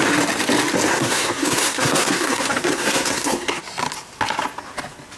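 Hand rummaging in a cardboard shipping box and pulling out a carded diecast car: rustling and crinkling of cardboard and plastic blister packaging with many small clicks and knocks, thinning out to a few clicks after about four seconds.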